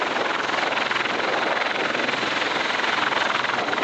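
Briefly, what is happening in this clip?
Bell V-280 Valor tiltrotor's two proprotors and turboshaft engines running at hover power in helicopter mode: a loud, steady rotor and turbine noise with a faint high whine.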